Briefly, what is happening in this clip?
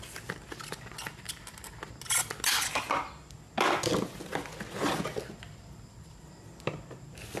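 Cardboard box and plastic packaging being handled while items are taken out: irregular rustling and crinkling with scattered sharp clicks and knocks.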